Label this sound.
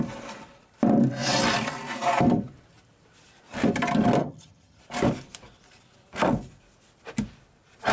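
cordless drill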